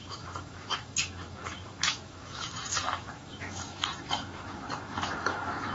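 Chewing a mouthful of corn on the cob, with scattered sharp crunchy clicks. The loudest click comes about two and a half seconds in.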